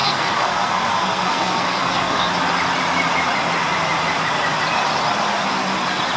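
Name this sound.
outdoor ambience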